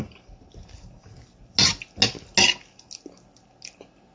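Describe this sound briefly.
Spoon clinking and scraping against a steel bowl as a spoonful of chickpeas and rice is scooped up.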